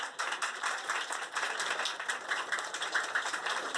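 An audience applauding, many hands clapping at once in a dense, irregular patter.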